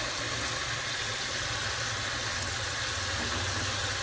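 Steady low hum with a light hiss at the kitchen stove while a pan of cooking oil heats on the burner.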